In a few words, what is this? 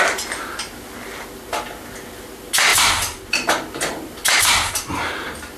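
nail gun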